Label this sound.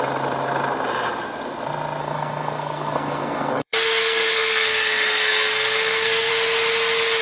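power tool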